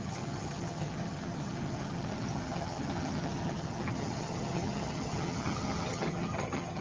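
Diesel engine of a Komatsu hydraulic excavator running steadily under working load as the machine works its boom and bucket, with a few knocks near the end.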